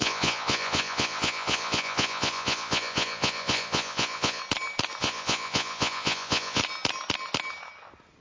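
Suppressed CZ Scorpion EVO 9mm carbine fired in a rapid mag dump: some thirty shots at about four or five a second, each with a metallic ring, stopping about seven seconds in. A single click follows about a second later.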